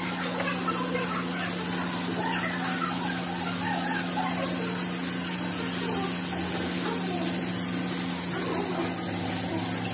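Pork belly slices sizzling on a hot stone grill plate, a steady hiss as they are turned.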